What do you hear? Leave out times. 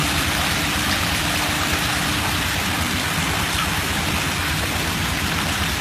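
Steady splashing and bubbling of water from an aerator or hose outlet at the surface of a goldfish pond.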